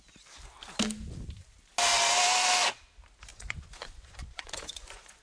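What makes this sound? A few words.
chainsaw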